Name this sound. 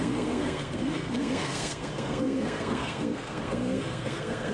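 dirt bike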